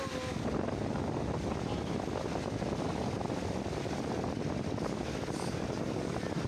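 Loud, dense din of a packed crowd of people, steady throughout with no single voice standing out.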